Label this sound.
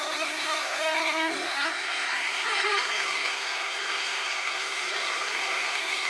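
router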